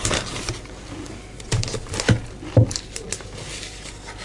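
Sheets of painted paper being set down and handled on a table: a few light knocks and paper rustles, the loudest knock near three seconds in.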